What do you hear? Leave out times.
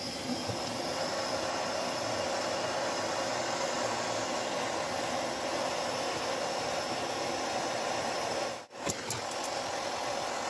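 Handheld butane gas torch burning steadily with a rushing hiss.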